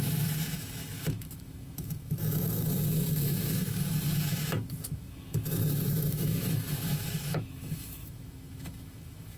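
A knife slicing slowly down through a block of kinetic sand three times, each cut a grainy rasp of a second or two that ends in a sharp click as the blade reaches the surface underneath. The first cut ends about half a second in, and the last near the end.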